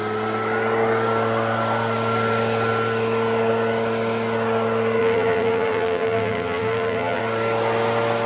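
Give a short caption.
Leaf blower revving up to full speed and running steadily with a rush of air.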